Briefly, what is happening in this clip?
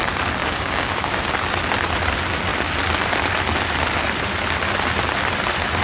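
Steady rain falling, with a dense patter of small drop ticks.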